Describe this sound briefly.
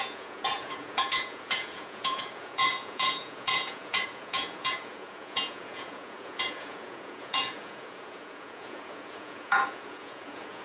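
Metal spoon scraping and knocking against a stainless-steel serving bowl as rice is scooped out of it.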